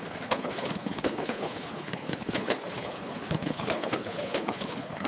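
Aerial fireworks going off in quick succession: a rapid, irregular run of sharp bangs and cracks from shells bursting overhead, over a continuous noisy background.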